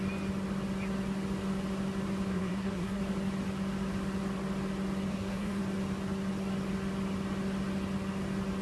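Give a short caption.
Steady machine hum with a strong low tone and no change in level, like an engine or motor running at idle.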